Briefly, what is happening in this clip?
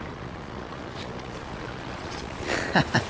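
Steady rush of river current flowing past a wading angler.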